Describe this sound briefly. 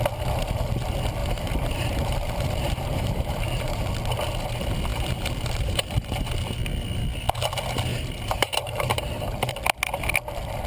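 Steady rumble and rattle of a cyclocross bike ridden over bumpy grass, picked up by a handlebar-mounted GoPro. Short knocks cut in several times as the bike hits bumps.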